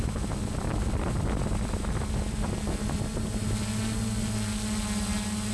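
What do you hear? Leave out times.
Radio-controlled model plane's motor and propeller running with a steady hum, heard from the onboard camera with wind rushing over the microphone.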